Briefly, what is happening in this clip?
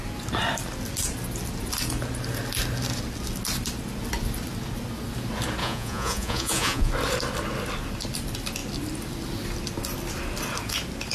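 Raw marinated shrimp being peeled by hand and eaten: irregular sharp crackles of shell breaking, with chewing.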